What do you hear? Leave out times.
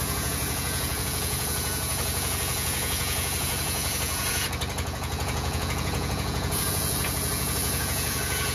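Large belt-driven band saw running steadily and sawing lengthwise through a thick slab of timber, a continuous deep mechanical drone with the blade's hiss over it.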